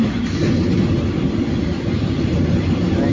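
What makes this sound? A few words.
truck engine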